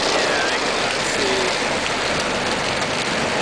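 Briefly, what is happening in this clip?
Rain falling on a car's roof and windows, heard from inside the car.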